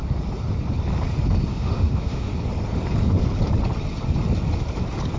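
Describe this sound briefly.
Wind buffeting an action camera's microphone, mixed with the rumble of a mountain bike rolling fast over a dry dirt trail, with a few sharper knocks over bumps.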